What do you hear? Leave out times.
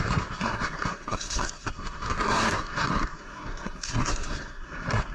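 Wind gusting on an action camera's microphone, with scattered knocks and scrapes as a hooked fish is handled and the lure is worked out of its mouth with pliers.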